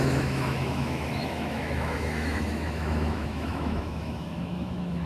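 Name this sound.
vehicle engine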